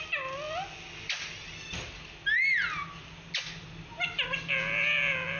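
Pet parakeets calling: a few loud pitched calls that sweep up and then fall, with two sharp clicks between them. Near the end comes a quick string of short notes that runs into a longer wavering call.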